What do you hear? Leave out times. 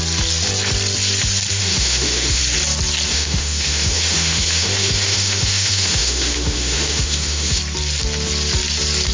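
Garlic and sliced onions sizzling and crackling in hot oil in a frying pan, stirred now and then with a silicone spatula.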